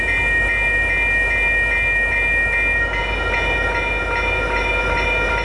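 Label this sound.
crossing bell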